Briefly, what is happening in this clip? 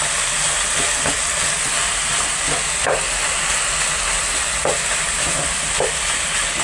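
Pork pieces and spices sizzling in a non-stick pot as a wooden spatula stirs them, the spatula now and then knocking against the pot.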